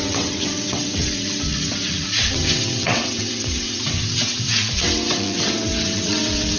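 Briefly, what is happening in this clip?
Minced meat sizzling in hot oil in a frying pan, stirred and pushed around with a wooden spatula, with scattered clicks and taps of the spatula against the pan.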